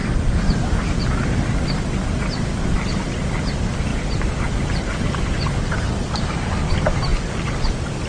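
Steady low rumble with a faint, short, high chirp repeating about twice a second.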